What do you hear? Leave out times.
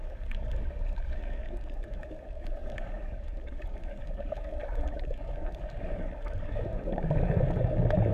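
Underwater ambience picked up by a camera submerged on a coral reef: a steady, muffled water noise with scattered faint clicks.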